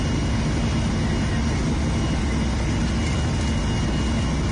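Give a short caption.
Airliner's jet engines heard from inside the cabin: a steady low rumble.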